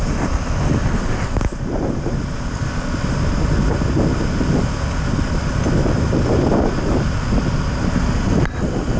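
Wind buffeting the microphone, a steady low rumble, with two short sharp knocks, one just under one and a half seconds in and one near the end.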